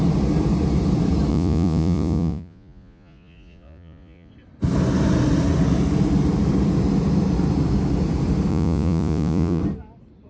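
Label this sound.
balloon burner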